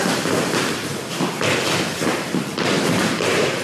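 Dancers' sneakers stepping and tapping on a hardwood studio floor in Charleston footwork, as a scattering of short taps and scuffs at an uneven beat.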